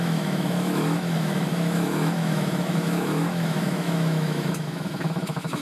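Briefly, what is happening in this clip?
1965 Honda CB77 Superhawk's 305 cc parallel-twin engine running and being revved again and again.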